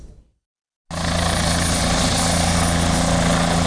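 Helicopter in flight: steady engine and rotor noise with a thin high whine, cutting in abruptly about a second in after a moment of silence.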